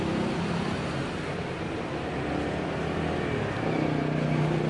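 Street traffic with a motor vehicle's engine running close by, a low hum that grows a little louder about three and a half seconds in.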